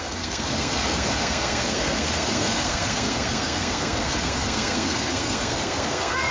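Water running down a stone water wall into a channel below: a steady rush of falling water.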